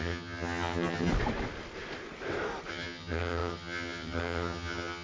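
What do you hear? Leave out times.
Mountain bike riding a forest trail: tyres rolling over the ground and the bike rattling in uneven surges, with wind rumbling on the microphone.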